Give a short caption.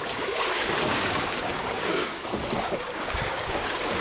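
Choppy sea water slapping and lapping against the side of a small boat, with wind buffeting the microphone.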